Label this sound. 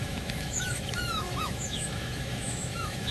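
puppy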